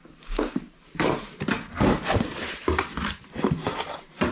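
Cardboard boxes and their contents being handled: rustling and scraping of cardboard and paper with irregular knocks, the loudest knock about two seconds in.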